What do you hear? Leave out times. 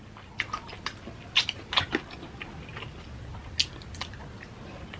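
Close-up chewing of crispy Jollibee Chickenjoy fried chicken, with irregular sharp crunches and crackles from the breading.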